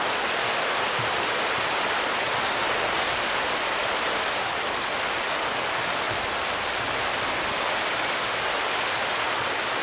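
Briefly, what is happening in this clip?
A mass of tra catfish thrashing at the surface of a pond in a feeding frenzy: dense, steady splashing.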